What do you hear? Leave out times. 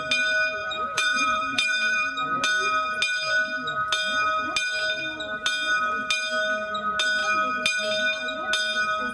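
Single Fratelli Barigozzi church bell tuned to E-flat, swinging in its belfry and rung 'a distesa'.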